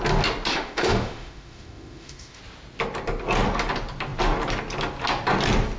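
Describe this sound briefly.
A locked wooden door being tried and shaken: repeated irregular knocks and rattles of the door in its frame and of its handle, in two spells with a short pause between them, the door staying shut.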